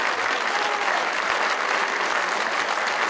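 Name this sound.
crowd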